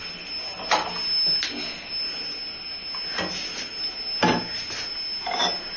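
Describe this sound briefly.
Steel ladle and steel cup clinking against an aluminium saucepan as tea is ladled out: a few separate clinks.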